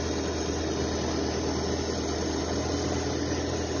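Faceting machine's motor running steadily with a constant hum, its lap spinning while a piece of Oregon sunstone on a dop stick is ground against it to rough in the stone's shape.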